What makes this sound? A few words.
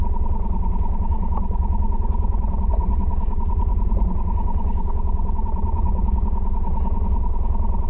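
outboard motor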